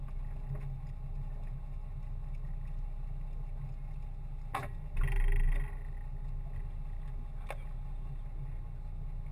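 Small open fishing boat on calm water: a steady low rumble, a sharp knock against the boat about four and a half seconds in, a short rushing noise just after it, and another lighter knock a few seconds later, as a handline is worked over the side for snoek.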